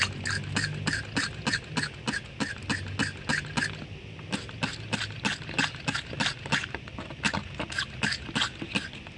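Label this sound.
spray bottle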